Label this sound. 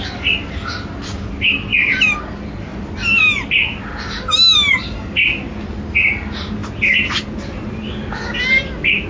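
kitten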